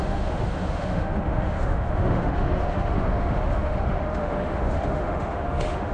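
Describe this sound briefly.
Wind rumbling on the microphone and a steady tire hum from a Trek Farley 9.6 fat bike being ridden.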